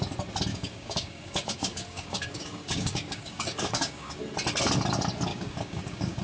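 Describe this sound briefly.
Loud big-block Chevrolet V8, a warmed-over 502 cubic-inch engine of about 575 horsepower in a replica 1963 Corvette Grand Sport, running and revved in several surges.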